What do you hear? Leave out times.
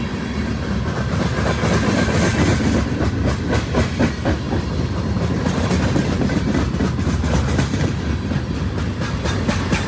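Freight cars of a long mixed train rolling past close by: steel wheels clicking over the rail joints in a steady clickety-clack over a continuous rumble.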